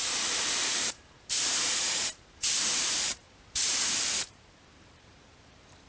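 Airbrush spraying paint in four short bursts of hiss, each under about a second, with brief pauses between them.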